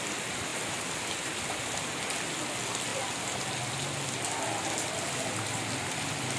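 Steady rain falling, an even unbroken hiss of rainfall.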